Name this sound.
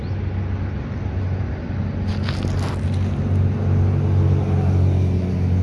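vehicle engine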